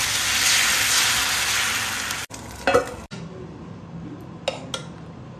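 Food sizzling as it fries in a hot pan, a steady hiss for about three seconds that cuts off abruptly. Then a short, loud clatter of a utensil against the pan, and a few light clicks near the end.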